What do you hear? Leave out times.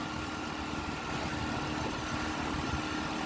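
Motorcycle engine running steadily while riding along a road, mixed with a steady rush of wind and road noise.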